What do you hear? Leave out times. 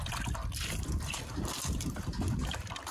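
Water sloshing in a plastic bucket, scooped with a ladle and trickling and splashing back.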